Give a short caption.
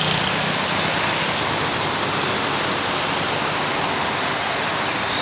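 Steady background traffic noise.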